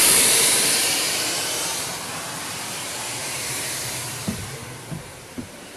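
Compressed air hissing out of the opened drain valve on a Blue Bird school bus's front air brake tank, the tank being drained to split the system and test the low-air warning. The hiss is loudest at first and fades over the next few seconds, with a few light knocks near the end.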